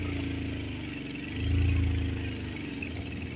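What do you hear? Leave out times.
Vehicle engine running on the move.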